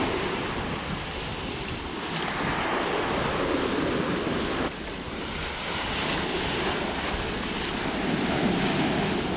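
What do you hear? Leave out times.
Small waves breaking and washing up a sand beach.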